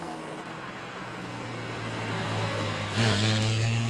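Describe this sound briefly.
Historic rally car engines revving hard through a tight corner.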